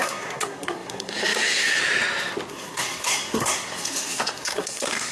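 Metal clicks and rattles from a cable-operated hose clamp pliers gripping a rusty spring-loaded hose clamp on a lower radiator hose, with a scrape one and a half seconds in as the clamp is worked along the hose.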